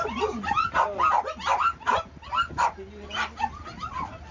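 Several crated dogs barking and yipping in quick, overlapping calls, with a steady low hum underneath.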